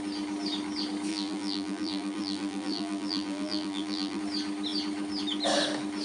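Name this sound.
chick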